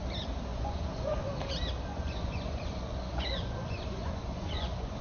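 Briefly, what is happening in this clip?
Birds chirping and calling outdoors: scattered short high chirps throughout.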